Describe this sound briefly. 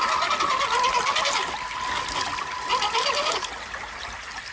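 Electric motor and gearbox of an RC 6x6 crawler truck whining in repeated bursts as the throttle is worked.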